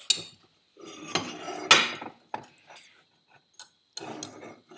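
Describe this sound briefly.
Irregular bursts of metal scraping, clinking and squeaking as a cast-iron turbo housing and hand tools are handled and shifted on a drill press table.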